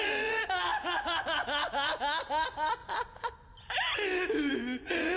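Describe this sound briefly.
A young man's voice-acted laughter from an anime.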